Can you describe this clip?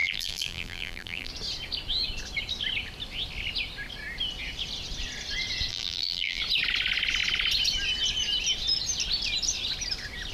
Soundscapes > Nature
AMBIANCE oiseaux - birds soundscape
AMBIANCE d'oiseaux bavards - many birds quiet in countryside, Zoom H4 XY
bird, pitched